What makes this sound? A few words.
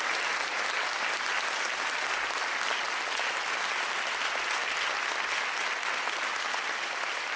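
applause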